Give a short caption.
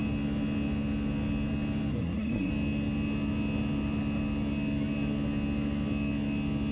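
Cabin noise of an Airbus A320-family jet's engines at takeoff power through lift-off and the first climb, heard inside the cabin over the wing: a loud, steady drone with a thin high whine.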